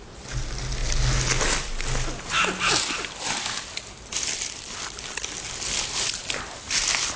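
Irregular crunching and rustling of dry leaves and forest litter, coming in short uneven bursts, with a low rumble under it for a couple of seconds near the start.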